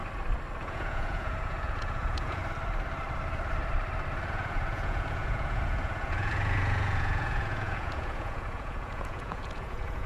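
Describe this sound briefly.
Motorcycle engine running under way, its pitch rising and settling several times over a steady low rumble.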